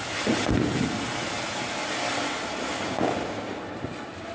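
Ground firework fountain hissing steadily as it throws sparks, with several sharp firecracker bangs: two close together about half a second in, one about three seconds in and one near the end.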